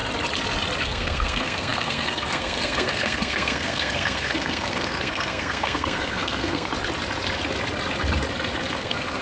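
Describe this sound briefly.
Steady trickle of water running into a swimming pool, circulated by a solar-powered pool pump.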